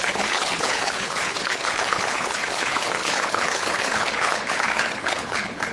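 Audience applauding. Dense clapping sets in at once and thins to a few single claps before it stops near the end.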